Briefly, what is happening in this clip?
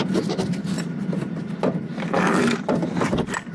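Irregular metal scraping, clinking and knocking as a van's front driveshaft is worked at the hub from underneath.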